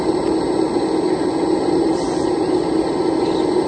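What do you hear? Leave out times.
Scale RC hydraulic excavator's pump motor running with a steady whine while the boom and bucket work.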